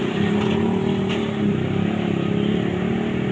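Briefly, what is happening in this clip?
Heavy diesel truck engines labouring up a steep hairpin climb. Other car and motorcycle engines are heard around it.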